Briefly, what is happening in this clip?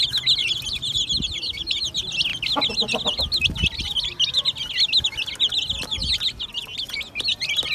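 A flock of young chicks peeping, many rapid high peeps overlapping without a break.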